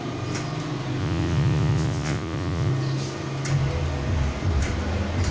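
A steady low hum with a handful of scattered short clicks and soft swishes.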